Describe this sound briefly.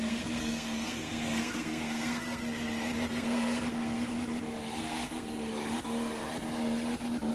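Nissan Patrol's swapped BMW M57 twin-turbo straight-six diesel held at high, steady revs under hard load on a steep muddy climb, with the tyres spinning and throwing mud. The revs dip briefly and recover.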